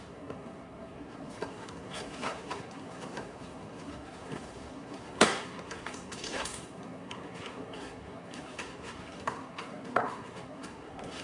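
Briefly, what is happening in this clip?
Kitchen knife cutting and scraping through a cardboard box, with scattered sharp clicks and short scrapes, a few of them much louder than the rest. A steady hum runs underneath.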